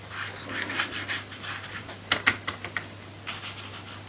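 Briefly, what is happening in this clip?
A paintbrush being worked over paper.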